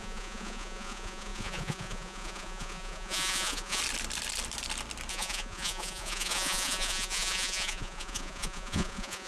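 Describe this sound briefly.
Plastic food packaging crinkling and rustling in two spells as packs are loaded into a portable fridge-freezer, over a steady low hum.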